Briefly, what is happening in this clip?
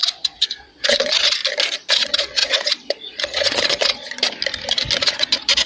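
Homemade plastic-bottle blender's small motor switched on in short bursts, chopped tomato rattling and clicking against the plastic jar.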